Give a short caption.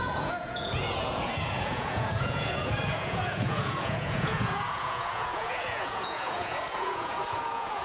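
A basketball bouncing on a gym floor during play, with the voices and shouts of players and a crowd in a large hall.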